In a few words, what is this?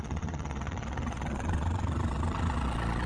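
tractor engine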